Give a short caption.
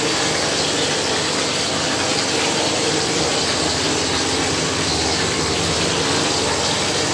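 Plaster spraying machine running steadily, its motor and pump feeding gypsum plaster through the hose to the spray lance, with a continuous hiss over a steady low hum.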